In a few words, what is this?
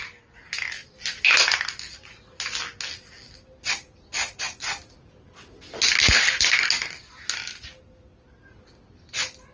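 spray can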